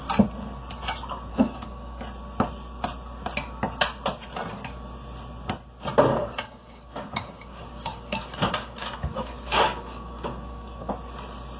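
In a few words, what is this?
mixing bowl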